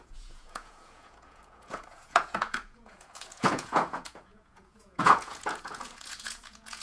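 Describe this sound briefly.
Clear plastic wrapper on a pack of trading cards crinkling and tearing as it is opened by hand, with light knocks and scrapes from handling the card box. The crackles come in several short clusters, the loudest late on.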